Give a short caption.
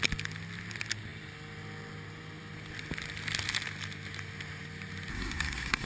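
Polaris Indy Widetrak snowmobile engine running at a steady pitch while the sled carries its riders over snow.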